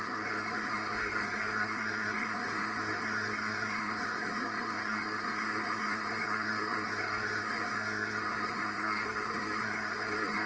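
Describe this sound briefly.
Parkside 20V cordless tyre compressor running steadily under load, pumping up a quad tyre as the pressure climbs.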